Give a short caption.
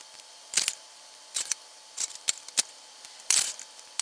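Metal spoon scraping and clinking against a metal saucepan while set fig jelly is scooped out, in quick irregular clicks and short scrapes.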